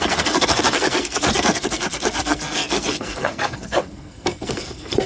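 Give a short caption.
A cloth rubbing saddle soap into crust calf leather boot uppers, with steady, uneven scrubbing strokes.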